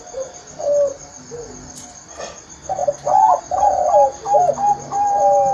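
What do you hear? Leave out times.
Captive zebra doves (perkutut) cooing: repeated phrases of quick, bubbling rising-and-falling notes.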